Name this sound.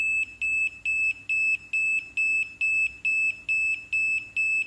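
buzzer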